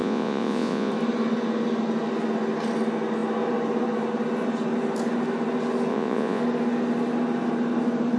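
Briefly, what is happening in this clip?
Steady, unchanging mechanical drone with a constant low hum, like an idling engine or generator.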